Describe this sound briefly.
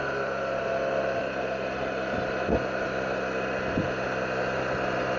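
Yamaha TMAX 560 maxi-scooter's parallel-twin engine running at a steady cruise, a steady hum with road noise heard from a camera on the scooter.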